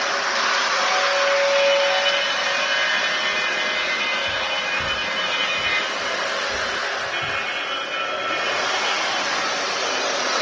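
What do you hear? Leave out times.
Toy model trains running around their tracks: a steady whirring of small electric motors and wheels rolling on plastic track.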